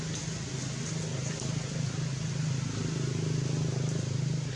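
A steady low motor hum, like an engine running close by. Near the end comes a brief high-pitched squeal from a baby monkey being pinned.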